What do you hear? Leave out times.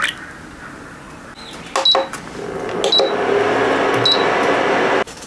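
An induction cooktop being switched on.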